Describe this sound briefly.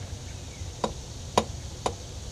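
Several separate sharp metal clicks and knocks from a hand wrench working the 19 mm oil drain plug on a Ford F-450's oil pan; the plug is very tight.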